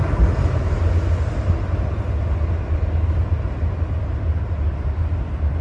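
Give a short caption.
Metro-North passenger train rumbling past and pulling away, a low rumble with wheel-on-rail noise that slowly fades.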